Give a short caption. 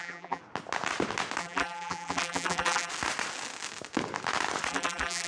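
Consumer fireworks going off close by: a rapid, irregular run of sharp bangs and crackles, with stretches of hissing as shells and sparks shoot up.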